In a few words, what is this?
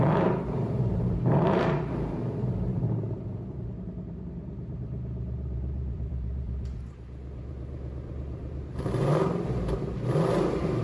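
car exhaust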